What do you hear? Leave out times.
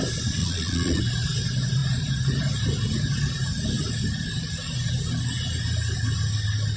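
Road traffic in heavy rain: car engines humming low as vehicles pass and idle on the flooded road, over the steady hiss of rain and tyres on wet asphalt.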